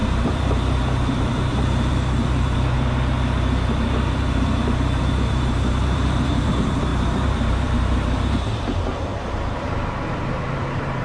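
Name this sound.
boat engine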